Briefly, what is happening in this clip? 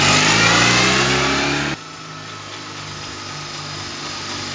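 BMW R1150GS Adventure sidecar rig's boxer-twin engine accelerating, rising in pitch.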